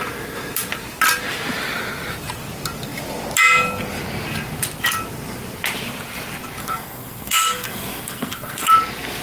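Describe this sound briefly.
Plastic zip ties being snipped off with cutters: about ten sharp, irregular snaps, a few with a short metallic ring.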